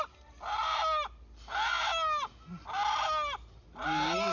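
A rooster squawking while held in the hands, with four or five loud, harsh calls about a second apart, each sliding down in pitch.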